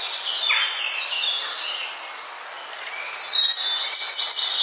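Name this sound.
rooster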